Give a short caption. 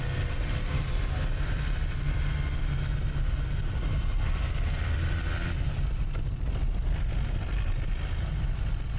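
Engine and road noise inside the cabin of a tempo traveller van driving slowly downhill, a steady low engine hum under tyre and road rumble.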